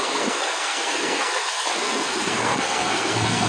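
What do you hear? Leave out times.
Waves washing onto the stones of a windswept reservoir shore, with wind gusting against the microphone in irregular low rumbles.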